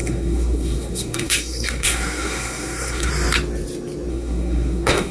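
A few sharp clicks and knocks of small objects being handled on a workbench, four in all, with a hiss of about a second and a half between the second and third, over a steady low hum.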